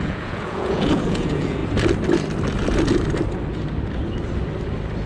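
Steady rumble of wind and road noise while riding an electric unicycle, with a sharp knock about one and a half seconds in.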